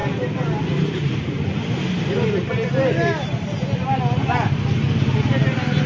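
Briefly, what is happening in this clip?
Steady low hum of a vehicle engine running.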